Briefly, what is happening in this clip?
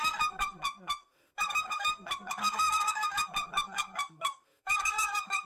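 RedBone specklebelly goose call blown in a machine gun cluck: rapid runs of short, bright squeal notes with no scratch, in about five bursts separated by short pauses. It is a hailing call.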